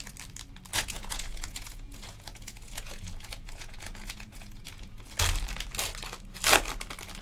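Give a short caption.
Foil wrapper of a Panini Recon basketball card pack being crinkled and torn open by hand.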